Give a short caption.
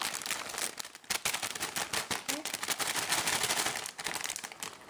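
Plastic bag crinkling as crushed frozen spinach is shaken out of it into a pot of hot oil, over a dense crackle of frying.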